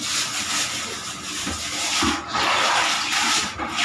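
Tap water running and splashing into a small plastic water-balloon bag as it is filled, uneven and louder in the middle.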